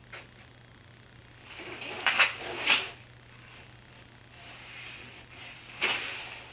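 A thin wooden strip scraping and sliding across pine boards as it is bent into a curve, in short scrapes about two to three seconds in and again near six seconds, over a faint steady hum.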